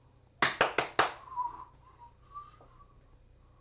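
Four quick, sharp taps close to the microphone, then a short wavering whistle in two brief stretches.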